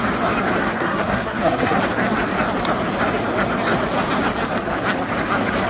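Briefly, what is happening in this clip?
A large flock of domestic ducks quacking continuously, many calls overlapping into a steady din.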